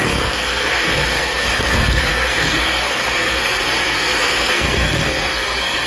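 Electric hand mixer running steadily, its beaters whirring through cake batter in a metal bowl as eggs are beaten into creamed butter and sugar, with a high motor whine over the churning.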